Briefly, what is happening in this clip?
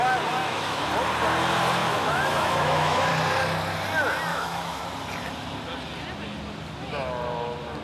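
Turbocharged Honda Civic EK hatchback making a drag-strip pass.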